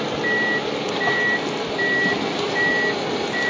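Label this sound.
forwarder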